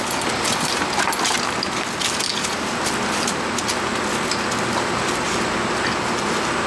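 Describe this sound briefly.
Puppies wrestling and scampering on dirt and dry leaves.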